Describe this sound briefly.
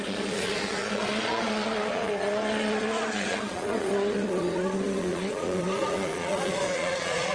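Several dirt-track race car engines running together, their revs rising and falling unevenly and overlapping, with no break.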